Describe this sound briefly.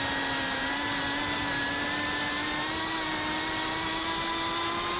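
Brushless motors and propellers of a GEPRC Cinelog 35 quadcopter FPV drone, whining steadily in cruise as picked up by the onboard camera.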